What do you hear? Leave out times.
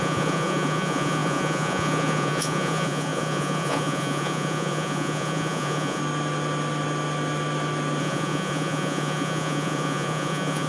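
Electric forge air blower running with a steady hum and a faint whine.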